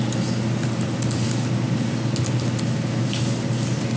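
Scattered, irregular clicks of typing on a laptop keyboard over a steady low room hum.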